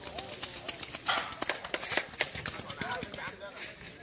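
Men's voices shouting and calling at a loose Arabian mare as she runs in a sand arena, over a rapid, uneven run of sharp cracks and claps.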